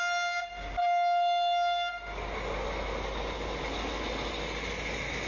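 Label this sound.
train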